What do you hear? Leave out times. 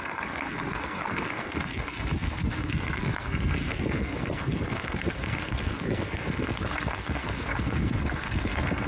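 Gravel bike tyres rolling fast downhill over a loose gravel road: a steady crackle of small stones, with wind noise on the microphone.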